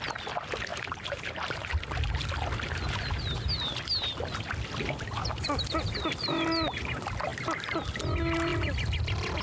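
Wild birds calling: short high chirps that slide down in pitch, and loud honking calls about halfway through and again near the end, over a low steady rumble.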